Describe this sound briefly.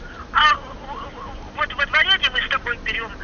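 A voice talking over a telephone line, heard thin and faint through the phone's speaker in several short phrases, with a low steady hum underneath.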